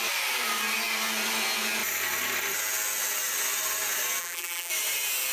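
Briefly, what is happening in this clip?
Angle grinder with a thin cut-off disc cutting through the steel shell of a smoker's cook chamber. It gives a steady, loud grinding.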